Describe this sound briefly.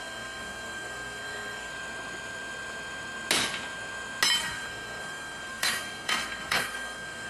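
Hand hammer striking a hot claw hammer head on a steel-plate anvil, forging it down into a hatchet blade.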